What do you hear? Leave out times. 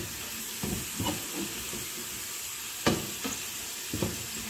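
Potato fingers sizzling steadily in hot oil, semi-deep-fried on a medium flame, while being turned over in the pan.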